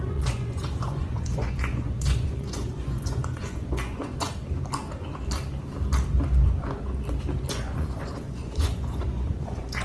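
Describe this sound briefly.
Close-up chewing and biting of dynamite shrimp, fried shrimp pieces coated in a creamy spicy sauce, with many short sharp mouth clicks throughout. A faint low hum comes and goes underneath.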